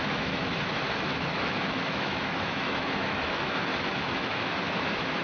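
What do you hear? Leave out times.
Steady rush of water flowing through a water mill's wooden flume, an even, unbroken hiss.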